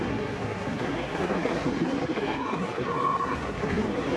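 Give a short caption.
MLW MX636 diesel-electric locomotive passing close at the head of a container freight train.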